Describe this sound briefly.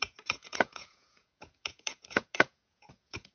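Hatchet chopping into a wooden log to shape a mallet's handle.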